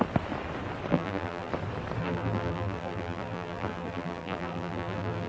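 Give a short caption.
Hiss and crackle from an old optical film soundtrack.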